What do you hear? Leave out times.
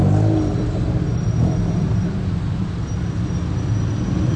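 Tuk-tuk engines running in city traffic, the pitch rising and falling a few times as they rev, over road noise.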